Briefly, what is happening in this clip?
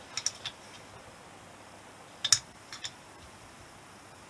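Sharp metallic clicks and clinks of a wrench working the 6 mm cylinder nuts on a Honda XL250S engine as they are snugged up by hand.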